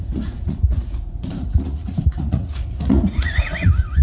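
Soft knocks and taps with a few louder thumps, then, about three seconds in, a dog's high, wavering whine that lasts about a second.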